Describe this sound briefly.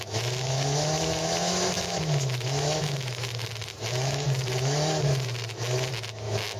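Volvo 240's engine heard from inside the cabin, revving up and down repeatedly as the car is driven hard over rough field ground, with occasional knocks.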